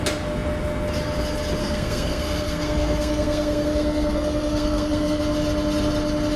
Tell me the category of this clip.
Sound effects > Other mechanisms, engines, machines